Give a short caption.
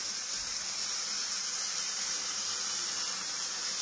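Red wine poured into a hot stainless stockpot on a commercial gas range, sizzling and bubbling as it reduces, over a steady roar and hiss from the burner.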